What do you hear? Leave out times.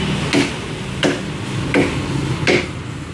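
Machete chopping into a green tree trunk.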